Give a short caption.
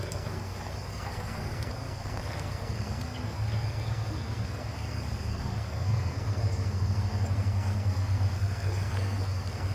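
Shallow river water flowing steadily over a rocky bed.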